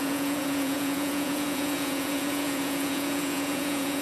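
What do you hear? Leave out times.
CDMP2012A CNC plate drilling machine running with a steady, even hum and a constant tone, holding its spindle above the plate without cutting.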